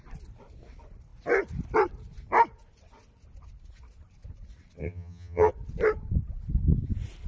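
A dog barking in two quick runs of about three barks each, the first run near the start and the second about five seconds in. A low rumbling noise rises near the end.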